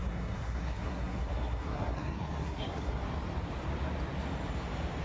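Steady road traffic noise, loud and even and mostly deep, with passing vehicles including a bus.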